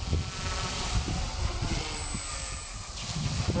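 Small electric RC helicopter (Walkera 4F200 with a Turbo Ace 352 motor and 18-tooth pinion) flying, its motor and rotors whining. A high whine swells and bends in pitch for about a second midway as the helicopter works under load. Gusty wind rumbles on the microphone.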